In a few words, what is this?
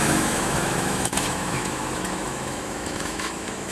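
vehicle engine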